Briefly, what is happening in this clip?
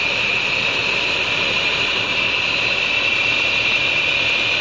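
Coach bus's rear-mounted diesel engine running steadily, heard up close at the open engine bay, with a steady high-pitched whine over the engine noise.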